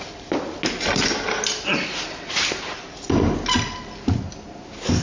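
Irregular metal clanks, knocks and scrapes as a 1981 Honda XL500s single-cylinder engine is worked loose and lowered out of its motorcycle frame onto a floor jack.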